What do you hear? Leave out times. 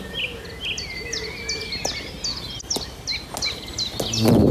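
Birds singing and chirping on and off throughout.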